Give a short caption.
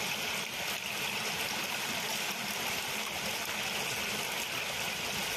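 Steady rushing of a rocky mountain stream, a loud even wash of water noise.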